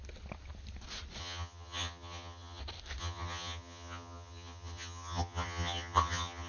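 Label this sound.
chewing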